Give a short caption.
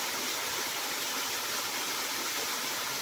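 Small waterfall splashing into a shallow rock pool.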